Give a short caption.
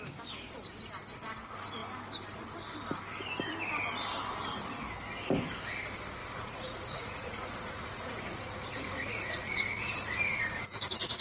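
Songbirds chirping and trilling, high and fast.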